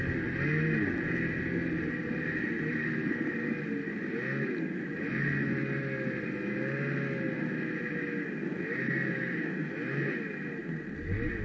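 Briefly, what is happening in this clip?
Snowmobile engine running along a snowy trail, its pitch rising and falling with the throttle.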